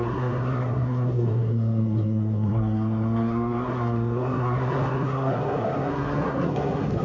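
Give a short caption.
Subaru Impreza WRX STi's turbocharged flat-four boxer engine heard from inside the cabin, driven hard at speed on a snowy rally stage.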